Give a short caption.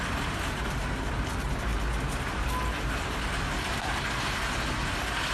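Back of a palette knife dabbing and dragging thick acrylic paint on a paper painting pad: a soft, steady scratchy rustle with a few light clicks.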